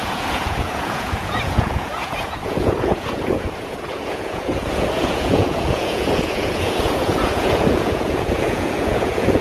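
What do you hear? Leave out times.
Ocean surf breaking and washing over the shallows, with wind buffeting the microphone.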